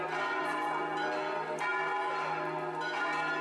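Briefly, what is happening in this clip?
The swinging bells of San Rufino Cathedral, a peal tuned in E-flat, all but the fourth, ringing together in a full festive peal. Their strokes overlap without a break.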